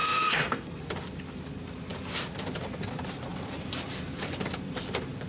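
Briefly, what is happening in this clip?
Cordless drill driving a screw to fasten the screen's side track: a brief blip.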